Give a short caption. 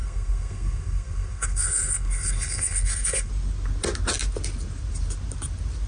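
A paper dessert cup being handled and its lid pried open: faint scratchy rubbing of paper on paper in two short spells, with a few sharp taps, over a steady low hum.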